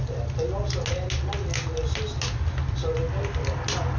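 A mink chewing food: a string of sharp, irregular crunching clicks, about ten in four seconds.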